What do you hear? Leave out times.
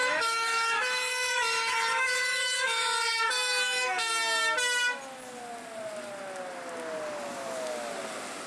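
Fire engine sirens.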